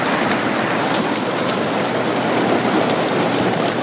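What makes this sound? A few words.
hail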